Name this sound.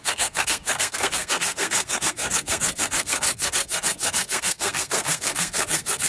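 hand saw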